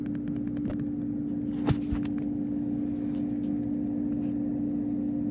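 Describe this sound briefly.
A steady electrical or mechanical hum, like a small appliance or fan running in a small room.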